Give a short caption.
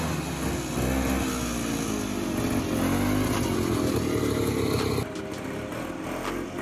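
Ben-Augus Caribou tracked snow vehicle's Kohler engine running and revving as it drives, its pitch rising and falling.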